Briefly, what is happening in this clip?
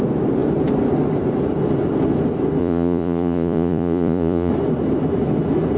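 Steady airliner cabin noise heard from a window seat in flight: a constant loud rush of engines and airflow, strongest low-to-mid, with faint steady whining tones above it.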